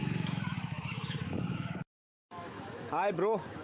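A motorcycle engine running steadily with a fine, even pulse for about two seconds, cut off abruptly; after a short silence a man gives a couple of brief vocal calls.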